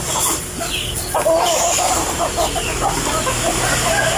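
A flock of chickens clucking while they feed, with many short clucks overlapping. The clucking picks up about one and a half seconds in.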